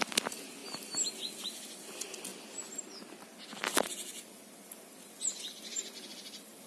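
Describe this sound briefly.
A Eurasian red squirrel eating a nut held in its paws.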